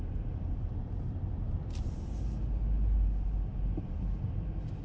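Low, steady rumble of a car being driven, engine and road noise, swelling a little about three seconds in, with a brief hiss about two seconds in.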